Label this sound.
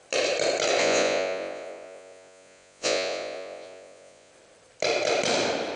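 paintball marker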